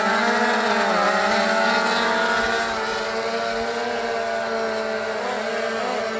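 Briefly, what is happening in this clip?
DJI Phantom 3 quadcopter's motors and propellers buzzing at lift-off.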